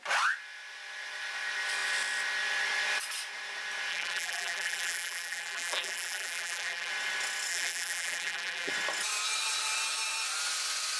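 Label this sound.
wood lathe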